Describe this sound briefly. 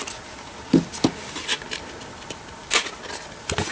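Scissors snipping through card stock, trimming off the excess in a series of short, irregular cuts.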